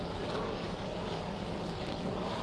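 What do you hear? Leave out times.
Steady drone of stock-car engines running together, an even rumble with a low hum.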